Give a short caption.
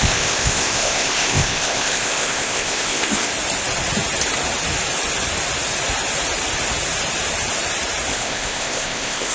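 Steady rain falling on water, an even continuous hiss with no change in level.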